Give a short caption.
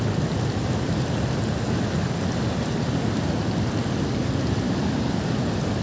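Fast, turbulent mountain river rushing over rocks and boulders: a steady, even rush of white water.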